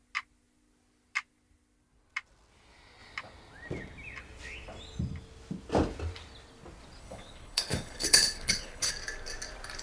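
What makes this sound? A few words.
clock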